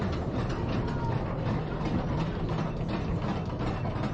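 Ride train of ore cars rolling along its track, a loud steady rumble with a dense clatter of wheels on rail.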